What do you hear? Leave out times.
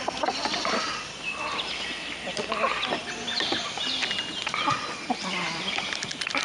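Chickens clucking close by.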